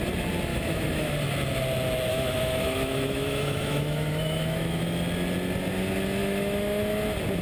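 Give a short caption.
Sports 2000 race car's four-cylinder Ford 2.0-litre engine at racing speed.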